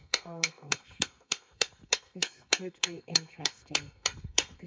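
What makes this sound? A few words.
hammer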